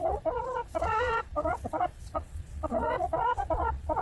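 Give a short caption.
Hens clucking and chattering in short bouts of quick, wavering notes.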